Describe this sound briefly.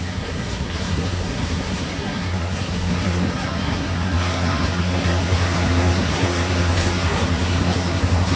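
Freight train cars rolling past: a steady low rumble of wheels on rail.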